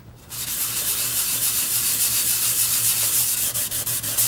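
Very fine 0000 steel wool scrubbing reddish-brown paste wax onto a mahogany board: a steady scratchy hiss of scrubbing that starts about half a second in.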